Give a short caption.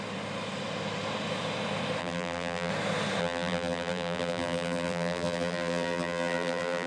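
Case IH Steiger 620 Quadtrac's diesel engine working under heavy load while pulling a 9-shank Case IH 2500 inline ripper through hard, dry ground.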